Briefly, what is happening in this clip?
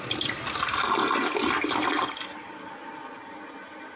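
American Standard Hydra toilet flushing. After a few faint clicks.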